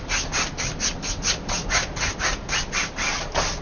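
A two-inch brush's bristles scrubbing oil paint onto a canvas in quick back-and-forth strokes, about five a second, stopping just before the end.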